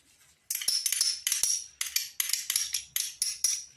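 A metal spoon clinking and scraping against a glass mixing bowl. There is a quick run of a dozen or so sharp, ringing strikes starting about a second in and lasting about three seconds, as paste is knocked off the spoon into the bowl.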